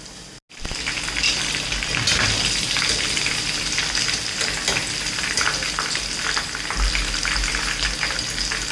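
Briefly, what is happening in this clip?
Marinated chicken pieces frying in hot oil in a non-stick pan.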